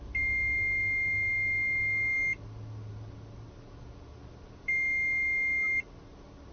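Mustool MT111 multimeter's continuity beeper sounding as its probe tips touch: a steady high-pitched beep of about two seconds, then a second, shorter beep of about a second. The beep signals a closed circuit, a near-zero resistance across the probes.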